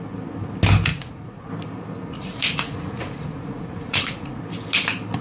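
Spring-loaded solder sucker (desoldering pump) firing with one sharp snap about half a second in as its plunger springs back to suck molten solder off a pin. Several more clicks follow over the next few seconds as the pump is worked again.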